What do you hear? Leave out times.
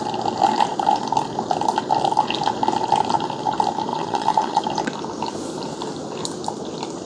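Keurig K-Supreme Plus coffee maker dispensing a thin stream of coffee into a glass mug.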